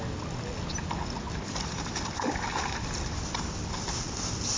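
A small common carp being landed on a dry reed bank: one short thump about two and a half seconds in, then a fainter click, over a low steady rumble of wind on the microphone.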